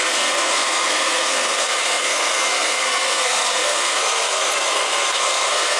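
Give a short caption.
A few knocks.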